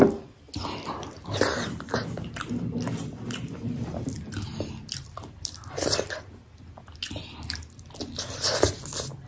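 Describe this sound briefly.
Close-up eating sounds: a person chewing mouthfuls of rice and egg curry with wet smacks and clicks, and fingers squelching rice through the gravy on the plate.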